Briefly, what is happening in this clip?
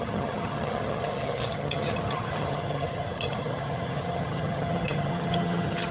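A steady two-pitched hum, with scattered light metallic clicks of an Allen key working the screws of a scooter brake rotor.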